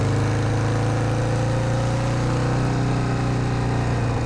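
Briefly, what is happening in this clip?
Motorcycle engine running under way, heard from the bike itself.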